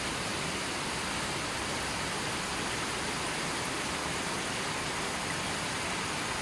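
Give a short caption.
A fast, shallow river rushing over boulders and stones: a steady, unbroken wash of water noise.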